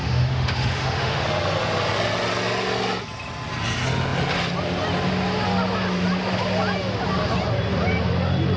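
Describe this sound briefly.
Several school bus engines running and revving together in a demolition derby, their pitch climbing and falling over and over as the buses push and ram each other.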